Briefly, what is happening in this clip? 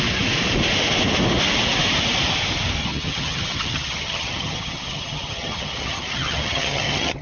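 Small waves breaking and washing up a sandy shore, with wind buffeting the microphone.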